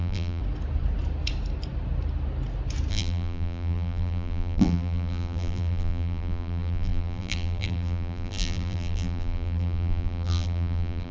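Small plastic clicks and taps as fingers handle a small black camera module, fitting its flat ribbon cable and a plug into it, with one louder knock about halfway through. A steady low hum lies underneath.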